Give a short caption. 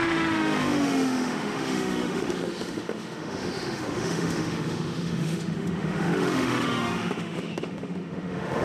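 Porsche 911-family racing cars (935, Carrera RSR, 911 GT1), each with a flat-six engine, passing one after another at speed. The engines climb in pitch as they accelerate and drop sharply as each car goes by, several times over.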